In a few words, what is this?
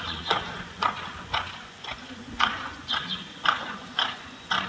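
horse hooves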